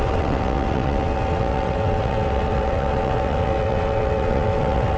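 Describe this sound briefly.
Lambretta scooter engine running steadily at cruising speed, under heavy wind and road noise.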